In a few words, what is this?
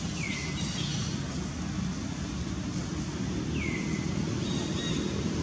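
bird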